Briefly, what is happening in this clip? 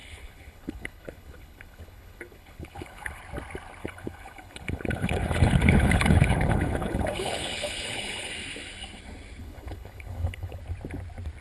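A scuba diver breathing through a regulator, heard underwater.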